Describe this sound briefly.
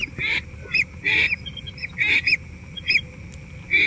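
Lesser whistling ducks (belibis) calling.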